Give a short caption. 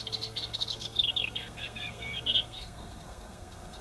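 A small grey-brown warbler singing.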